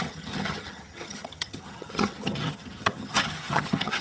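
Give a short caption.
Paper pages of a book being leafed through: irregular rustling and crinkling, with a few sharp clicks and taps.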